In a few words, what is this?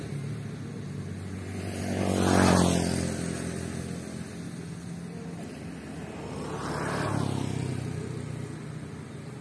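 passing vehicle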